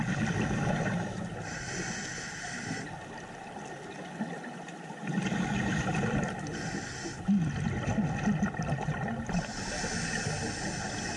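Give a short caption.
Scuba regulator breathing heard underwater through a camera housing: hissing inhalations alternating with bubbling, rumbling exhalations, cycling over several breaths.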